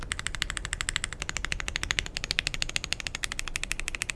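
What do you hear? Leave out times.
Typing on a Zoom65 EE V2 mechanical keyboard.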